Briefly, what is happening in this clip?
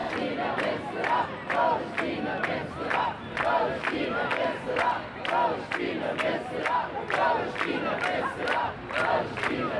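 A large crowd of protesters chanting slogans in unison, a steady rhythm of shouted syllables.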